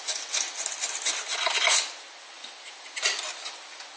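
Drill bit twisted by hand into the edge of a model jet's wing panel to bore a hinge hole: a run of quick scratchy rasps and clicks, loudest near the two-second mark, then one sharp click a second or so later.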